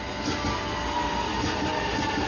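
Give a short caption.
A train rolling past at a station.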